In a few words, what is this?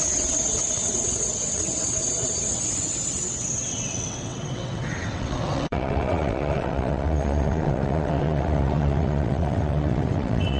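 metro train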